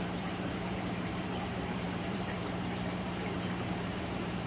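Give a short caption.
Steady bubbling and trickling water from aquarium sponge filters run by airline, over a constant low hum.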